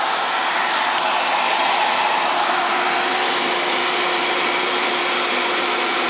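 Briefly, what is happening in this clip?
CNC router spindle running at high speed, milling a carbon fiber sheet, with a vacuum pulling dust through the hose at the cutter. A steady, loud whine and hiss, its pitch shifting slightly now and then.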